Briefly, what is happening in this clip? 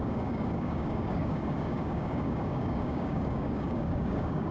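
Steady road and engine noise of a car driving at highway speed, heard from inside the cabin.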